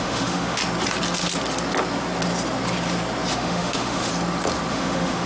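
Scattered small clicks and light rustles of hard plastic gimbal accessories being handled, over a steady low hum.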